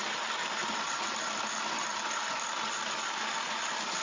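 Corona mill driven by a cordless drill motor, running with a steady, loud mechanical noise.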